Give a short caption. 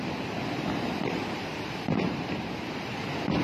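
Aerial firework shells bursting in a display: about nine sharp bangs at irregular intervals.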